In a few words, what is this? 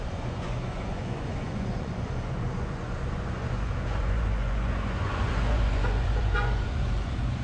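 motorcycle traffic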